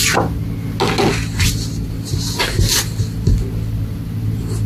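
Paper handling on a wooden tabletop: a short swish as a card of watercolour paper is slid away, then a handful of light taps and clicks as the next page and the marker pen are set in place.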